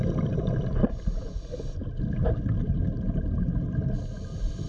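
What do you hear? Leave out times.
Scuba regulator breathing, heard underwater.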